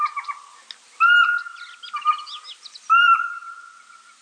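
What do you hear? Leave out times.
A pygmy owl calling.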